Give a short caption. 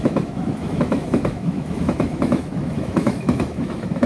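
Container freight train hauled by an electric locomotive approaching and passing.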